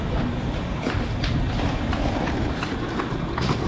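Passenger express train running along a station platform: a steady rumble of the coach on the track, with several sharp clicks of the wheels over rail joints.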